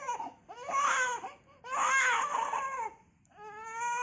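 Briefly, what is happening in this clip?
Newborn baby crying hard.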